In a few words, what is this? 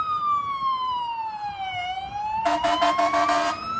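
fire engine siren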